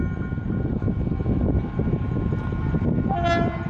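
GM GT22 diesel locomotive rumbling as it rolls in with its passenger train. It gives one short horn blast a little over three seconds in.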